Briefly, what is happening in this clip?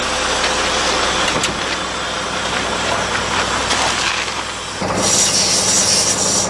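School bus engine idling while compressed air hisses steadily from a leaking part on top of the main supply air tank of its air brake system.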